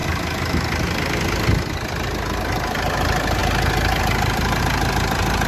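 Mitsubishi 4D56 2.5 DiD four-cylinder turbo-diesel idling steadily, nice and quiet and still, just after its balancer shaft pulley and oil pump were refitted. There is a single brief thump about one and a half seconds in.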